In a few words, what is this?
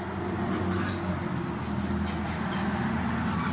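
cleaver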